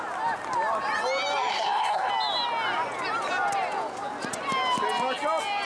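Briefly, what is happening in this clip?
Several voices shouting and calling over one another at a youth soccer game: spectators and players yelling across the field.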